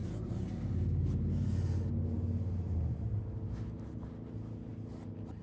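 Damp cloth rubbing and wiping dust off a plastic waterfall filter faceplate, over a low steady hum in the background.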